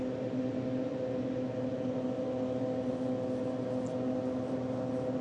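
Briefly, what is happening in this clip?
A steady mechanical hum.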